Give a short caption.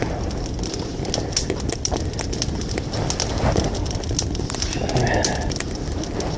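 Small campfire of dry kindling crackling, a steady scatter of sharp clicks, with sticks of split kindling being handled and laid on the fire.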